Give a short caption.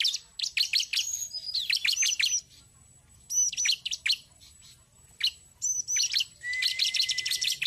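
Bar-winged prinia (ciblek) singing: repeated bursts of rapid, sharp high chirps with short pauses between them. Three longer, busier phrases each carry a brief lower steady note.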